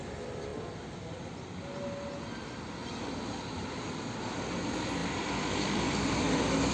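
Hino 500 fuel tanker truck's diesel engine running as the truck drives by, growing louder from about halfway through as it comes close.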